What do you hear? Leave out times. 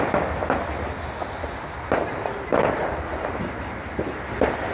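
Aerial firework shells bursting: a string of sharp bangs at irregular intervals, several coming in quick clusters of two or three.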